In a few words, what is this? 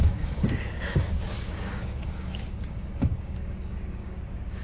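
person moving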